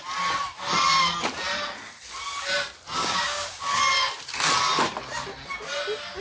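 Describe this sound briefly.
A flock of farm ducks calling continuously.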